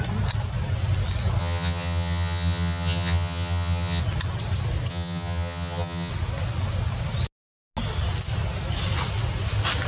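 Forest ambience: scattered short high-pitched chirps and squeaks over a steady low rumble, with a few sharp clicks. The sound cuts out completely for a moment about seven and a half seconds in.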